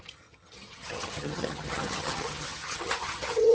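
Water splashing in an inflatable paddling pool as children kick and paddle, starting about a second in. A short pitched sound near the end is the loudest thing.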